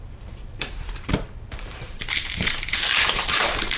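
A couple of light clicks, then, about two seconds in, a trading-card pack's foil wrapper being torn open and crinkled in the hands, loudest about three seconds in.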